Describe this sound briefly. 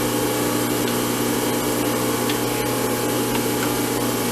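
Milling machine running steadily in back gear with a slow spindle, starting a long extended tap into a hole in a part held in the vise.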